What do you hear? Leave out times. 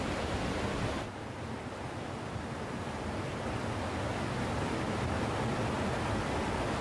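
Rushing stream water pouring over rocks into a pool: a loud, steady hiss of moving water with no pitch.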